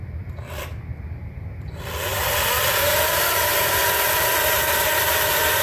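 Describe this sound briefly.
Battery-powered electric chainsaw cutting through a flowering plum tree branch in three runs with short pauses between them.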